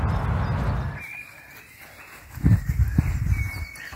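Wind rumbling on the microphone outdoors, cut off suddenly about a second in; after it, a quieter open-air background with faint bird chirps and a few soft footsteps on grass.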